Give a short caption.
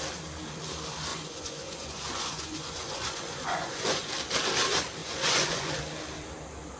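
Rustling and crinkling of a paper shopping bag and a thin plastic bag as a shirt is lifted out and unwrapped.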